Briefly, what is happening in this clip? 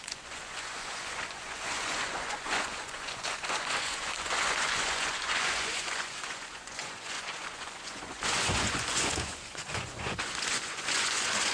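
A large tarp being pulled up, shaken and folded by hand, its fabric rustling and swishing irregularly.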